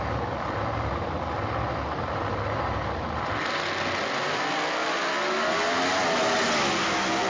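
Supercharged V8 of a blown Mustang drag car running with a heavy low rumble on the start line. About three and a half seconds in it launches at full throttle, getting much louder and brighter. Its pitch climbs as it accelerates away, then drops near the end.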